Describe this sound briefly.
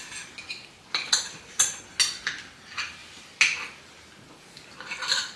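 Cutlery clinking and scraping against plates during a meal: a string of irregular sharp clinks and short scrapes.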